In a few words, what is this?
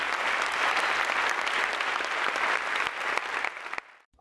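applause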